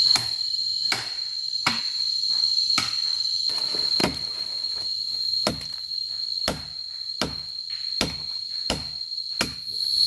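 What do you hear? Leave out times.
Parang (machete) chopping wood by hand.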